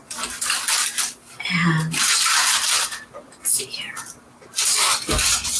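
Paper rustling and shuffling in several short bursts as a pile of stitched paper envelopes is handled and gathered into a stack, with a soft thump about five seconds in.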